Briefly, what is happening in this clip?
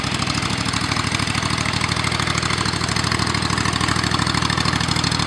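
25-horsepower Briggs & Stratton engine of a single-axle tractor running steadily, driving its hydraulic pump while the machine drives the hitched trailer around.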